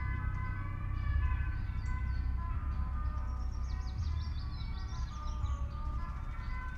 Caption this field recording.
19:16 Berlin, Königsheide, Teich - pond ambience